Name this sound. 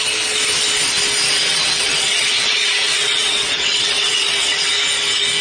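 angle grinder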